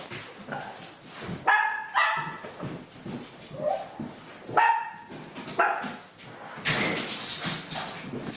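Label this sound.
dog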